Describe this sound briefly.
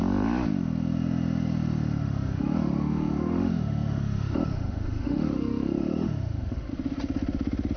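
Yamaha YZ250F four-stroke single-cylinder dirt bike engine being ridden hard, its pitch rising and falling over and over with each throttle change and gear shift.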